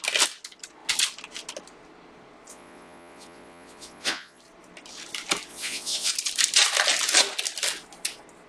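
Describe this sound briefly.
Panini Prizm basketball trading cards being flipped through by hand, the slick cards sliding against each other in bursts of rustling, with a few sharp clicks and taps in between.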